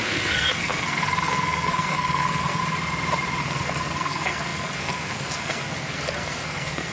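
Heavy rain falling steadily on a flooded paved lot, with a low steady hum of a vehicle engine idling underneath. From about half a second in, a faint high tone is held for a few seconds, then fades.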